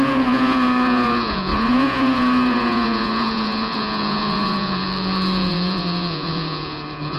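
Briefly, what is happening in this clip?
Honda CBR600F2's inline-four engine running hard at high revs, its note dropping sharply for a moment at several gear changes.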